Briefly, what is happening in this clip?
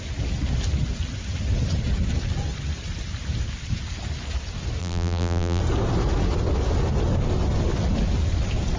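Heavy rain falling steadily with thunder from a severe lightning storm.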